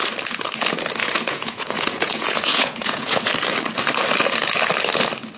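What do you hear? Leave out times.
A crinkly plastic snack bag of puffed veggie chips is torn open and crumpled in the hands.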